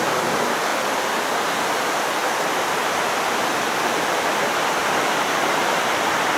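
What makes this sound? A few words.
waterfall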